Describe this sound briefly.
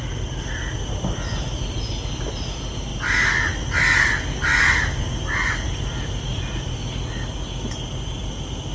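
Wild forest ambience.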